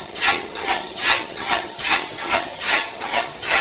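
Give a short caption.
A toka (chaff cutter) running.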